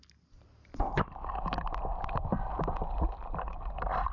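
Water sloshing and gurgling with scattered knocks, starting about half a second in, as a fish is released over the side of a small inflatable dinghy.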